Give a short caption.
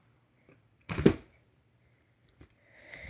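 Water bottle repeatedly flipped and landing on a bed.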